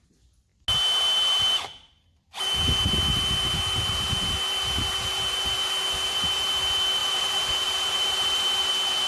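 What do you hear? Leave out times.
Cordless drill boring a hole through a metal bracket clamped in a bench vise.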